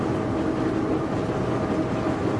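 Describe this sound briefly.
Diesel locomotive engine running steadily as the train rolls along the rails, a continuous drone with a steady held tone.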